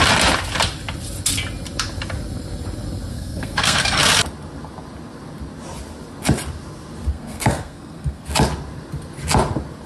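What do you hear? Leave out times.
Kitchen utensils knocking and clicking during food preparation: a flurry of clicks.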